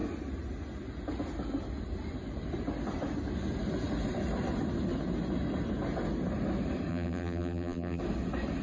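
A CSX manifest freight train's cars roll past in a steady, continuous rumble, with scattered clicks from the wheels passing over rail joints.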